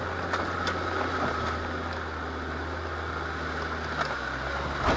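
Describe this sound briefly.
4x4 engine running steadily while the vehicle crawls along a rough forest track, heard from inside the cab. A few knocks come through the body over the bumps.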